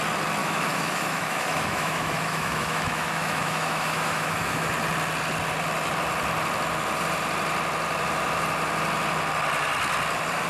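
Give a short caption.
John Deere 4230 tractor's six-cylinder 6404 diesel engine running steadily as the tractor is driven around.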